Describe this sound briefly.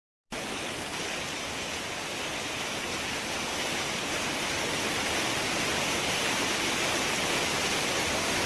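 River whitewater rapids rushing steadily.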